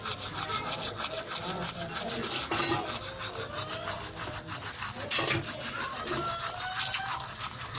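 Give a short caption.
Teeth being brushed with a toothbrush: quick scratchy scrubbing strokes throughout.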